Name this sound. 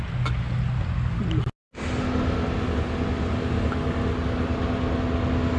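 vehicle engine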